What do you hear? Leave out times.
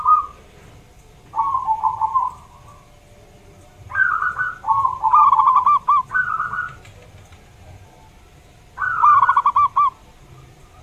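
Zebra dove (perkutut) cooing: repeated rolling, trilled coo phrases coming in bouts.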